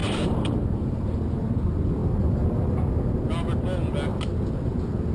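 Wind rumbling on an outdoor action camera's microphone, with brief snatches of indistinct voices at the start and again a little past halfway.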